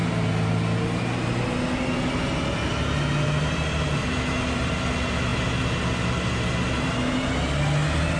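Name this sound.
car engine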